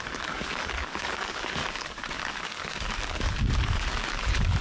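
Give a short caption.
Light rain pattering.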